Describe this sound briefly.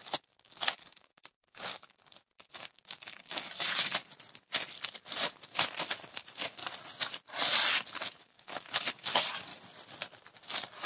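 Clear plastic wrapping of a sealed bag crinkling and crackling softly as a hand grips and turns it, in irregular bursts with short pauses.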